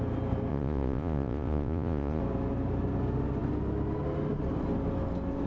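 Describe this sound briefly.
Dennis Trident double-decker bus engine and drivetrain heard from the upper deck while the bus is under way.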